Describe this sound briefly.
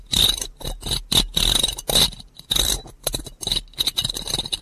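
Close-miked ASMR scratching: fast, irregular scraping strokes that follow one another almost without a break.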